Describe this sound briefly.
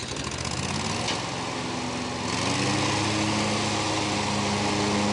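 Stand-on zero-turn lawn mower engine running.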